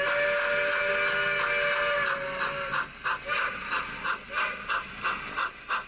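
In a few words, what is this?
model steam locomotive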